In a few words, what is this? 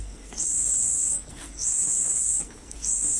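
insect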